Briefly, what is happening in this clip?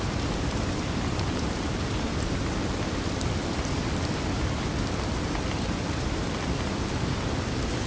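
Steady, unchanging rain-like rushing noise, deep and even, with faint scattered ticks like drops.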